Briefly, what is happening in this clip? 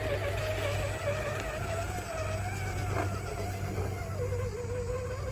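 Electric motor and gearbox of a radio-controlled crawler truck whining as it climbs a steep dirt hill, the pitch wavering up and down with the throttle.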